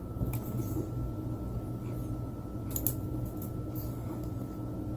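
A person chewing a mouthful of peanut butter and jelly sandwich with the mouth closed: a few soft wet mouth clicks, the sharpest a quick pair about halfway through, over a steady low hum and a faint high whine.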